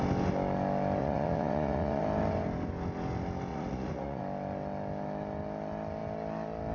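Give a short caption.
Chevrolet Camaro Z/28's V8 exhaust under hard acceleration, its note rising through the gears with a drop at each upshift.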